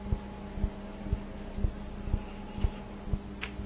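A low steady hum with a soft low throb about twice a second, and one faint click about three and a half seconds in.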